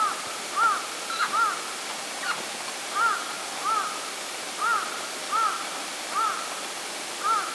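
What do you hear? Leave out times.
An animal calling repeatedly.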